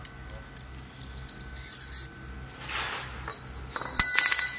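Metal printhead cover sleeve of a Videojet inkjet printer being slid off by hand: soft scraping, then sharp metallic clinking with a brief ringing near the end.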